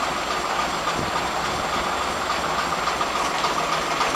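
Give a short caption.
Lister JP3 three-cylinder diesel stationary engine running steadily at a constant speed.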